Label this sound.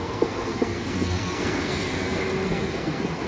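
tram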